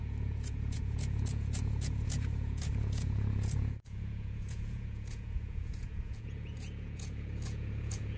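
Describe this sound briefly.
An onion being chopped with a blade.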